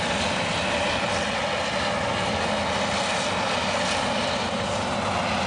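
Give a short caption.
Claas Jaguar 970 forage harvester with its MAN V8 engine chopping maize, together with the tractor pulling the trailer alongside: a steady, loud mix of engine noise, whine and the rush of the crop blower, unbroken throughout.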